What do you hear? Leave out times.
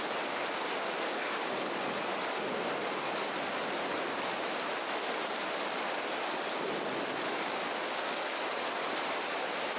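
Steady rain falling on the roof of a large factory building, heard from inside as an even hiss, with a few faint ticks.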